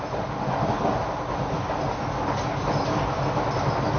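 Steady running noise heard from inside an Indian Railways passenger coach of the Saurashtra Mail, the wheels running on the track at about 105 km/h.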